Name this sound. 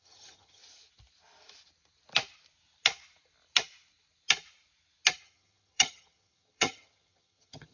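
chopping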